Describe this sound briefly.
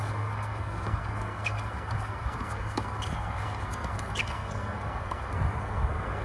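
Tennis balls struck by racquets and bouncing on a hard court during a doubles rally: scattered sharp pops and knocks. A steady low hum runs underneath.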